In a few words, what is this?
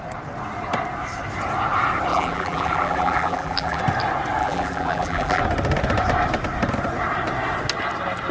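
model jet turbine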